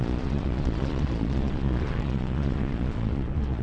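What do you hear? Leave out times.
Steady low wind rumble on the microphone, mixed with road noise from a car on the move.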